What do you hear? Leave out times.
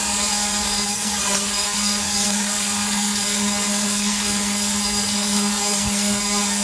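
Wood lathe running with a steady motor hum while a cloth pad rubs the spinning wooden bowl, adding a loud hiss.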